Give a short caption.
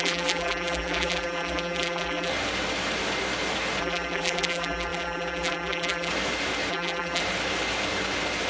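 MBO T49 buckle paper folder running at full speed, feeding and letter-folding sheets: a steady, dense mechanical clatter of rollers and belts with a constant high whine.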